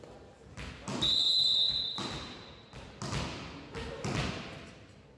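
Referee's whistle blown once, a steady high tone of nearly two seconds starting about half a second in, the signal to serve. A volleyball is then bounced on the sports hall floor three times, about a second apart, each thud ringing on in the hall.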